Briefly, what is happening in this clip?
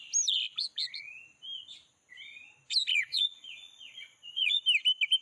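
Oriental magpie-robin of the black-breasted form singing.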